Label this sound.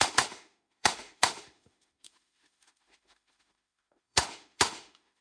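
handgun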